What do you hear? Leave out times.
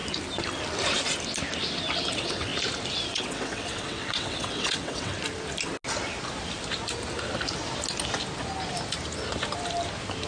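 Close-up sounds of people eating a meal by hand: scattered small clicks and chewing. Short bird chirps are heard in the background.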